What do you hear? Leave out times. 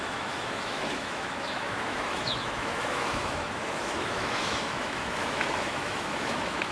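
Steady road traffic noise heard while riding an electric bike along a busy street, with a few faint ticks now and then.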